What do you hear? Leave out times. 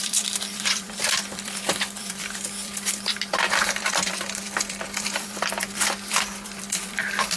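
Hand-work handling noise at a workbench: irregular clicks, rustling and small clinks as parts and wiring are fitted and secured in a robot chassis, over a steady low hum.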